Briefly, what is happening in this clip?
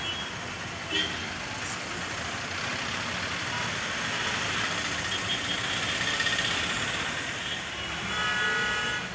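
Busy road traffic: buses, cars and motorbikes running and passing in a steady wash of engine and tyre noise, with short horn toots a few times.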